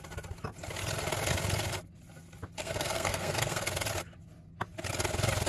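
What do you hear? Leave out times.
Wire whisk beating fast against a stainless steel bowl, rattling and scraping as it whips an egg-yolk sauce into an emulsion.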